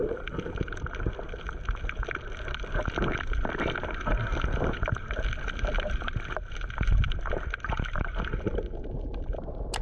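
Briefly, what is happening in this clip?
Muffled underwater sound picked up by a camera held below the surface: water movement and bubbling around snorkelers.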